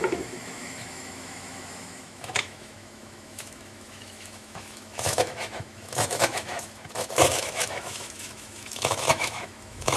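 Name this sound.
knife chopping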